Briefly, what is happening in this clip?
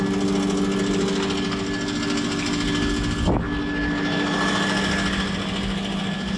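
A motor or small engine running with a steady, even-pitched hum.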